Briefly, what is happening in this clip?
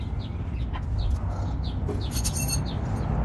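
Hens clucking repeatedly in the background, with a few sharp clinks of metal trellis rods and rings knocking together as they are fitted.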